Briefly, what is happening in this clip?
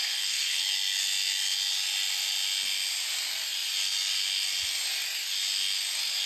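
Electric sheep-shearing handpiece running steadily through a ram lamb's fleece: a high-pitched mechanical buzz as the cutter shuttles across the comb.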